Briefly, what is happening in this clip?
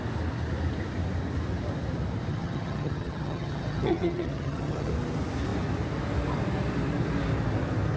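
City street ambience of passing car traffic and passers-by's voices.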